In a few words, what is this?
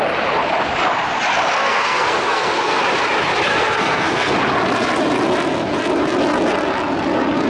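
jet aircraft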